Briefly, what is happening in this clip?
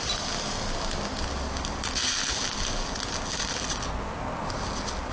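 A round slice of food sizzling and crackling as it is pressed with tweezers onto the heated coils of a rebuildable vape atomizer on a DNA250C box mod.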